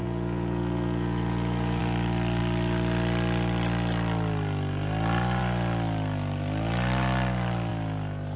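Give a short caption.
Polaris RZR Turbo engine held at high revs in a burnout, its rear tires spinning and smoking in place.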